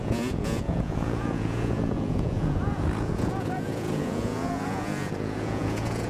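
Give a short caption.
Several dirt bike and ATV engines running and revving close by, with wind buffeting the microphone of the moving bike.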